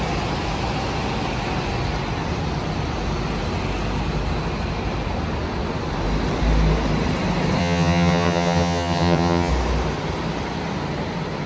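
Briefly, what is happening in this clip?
City buses driving past and pulling through a bus interchange.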